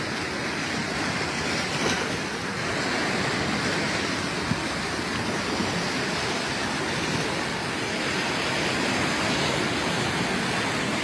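Small sea waves washing and breaking in the shallows: a steady rush of surf.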